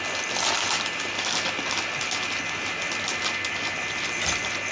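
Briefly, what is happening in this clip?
Small battery motor of a motorised cat toy running steadily with a thin whine.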